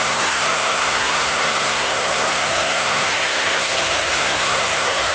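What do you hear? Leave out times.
Diesel engine of a loaded dump truck running under load as it crawls past.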